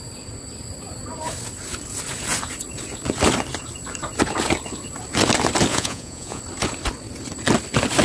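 Irregular rustling and crackling starting about one and a half seconds in, with two sharp snaps near the end.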